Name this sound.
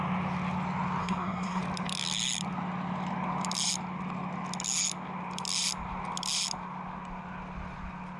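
engine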